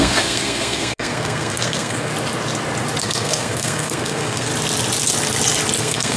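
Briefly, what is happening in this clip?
Bacon frying in a nonstick skillet.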